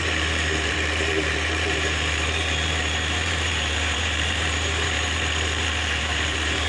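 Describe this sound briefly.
Electric pad polisher running steadily, buffing a headlight lens with cutting compound on the first cut.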